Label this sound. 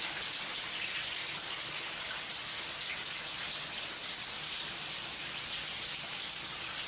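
shower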